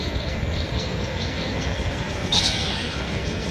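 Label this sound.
birds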